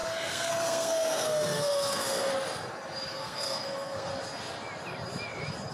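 Freewing MiG-29 RC jet's twin electric ducted fans whining as it flies past overhead, with a rushing sound that swells about a half to one and a half seconds in and then fades. The whine's pitch drops slightly as the jet passes.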